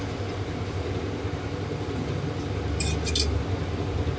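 Oil heating in a pressure cooker on the stove: a steady low burner hum, with two quick clinks of kitchen utensils about three seconds in.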